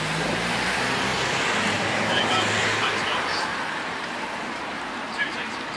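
Road traffic passing: a motor vehicle's engine hum and tyre noise that swell over the first few seconds and then fade away.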